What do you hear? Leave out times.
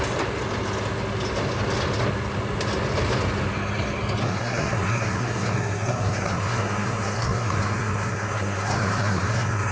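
Tractor engine running steadily under load, pulling a rotary cutter (bush hog) through field growth, with the cutter's rushing noise and scattered clicks and knocks from material being hit.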